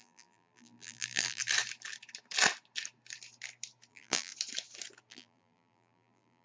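A foil trading-card pack wrapper being torn open and crinkled by hand: a run of quick crackling rustles with a sharp snap partway through, then quiet as the cards come out.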